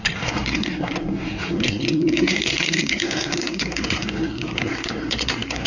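Small metallic clicks and rattles as a crankbait and its treble hooks are handled and worked free of a caught bass, over a steady low hum.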